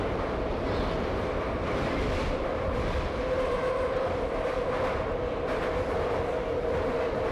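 Soviet-built 81-717-type metro car running at speed, heard from inside the carriage: a loud, steady rumble of wheels and rails with a steady hum over it, and occasional faint clacks.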